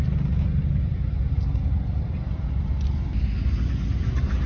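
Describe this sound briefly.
Cars driving around a wet circuit corner: engines revving, their pitch climbing several times as they accelerate out of the bend, over a constant heavy low rumble.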